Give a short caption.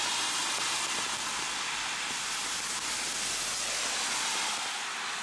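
Cars passing on a rain-soaked road: a steady hiss of tyres on wet asphalt, throwing up spray, over falling rain.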